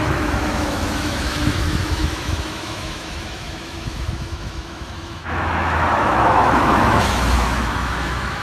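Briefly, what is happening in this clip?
Outdoor background noise like road traffic.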